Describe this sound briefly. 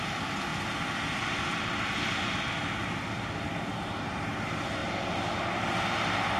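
Case IH tractor's diesel engine running as it drives along a gravel road hauling a grain trailer.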